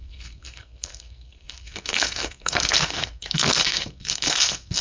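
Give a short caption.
Clear slime with jelly cubes being poked, pressed and kneaded by hand.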